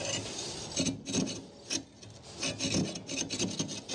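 Hacksaw cutting through a trolling motor's composite fiberglass shaft, in repeated back-and-forth rasping strokes.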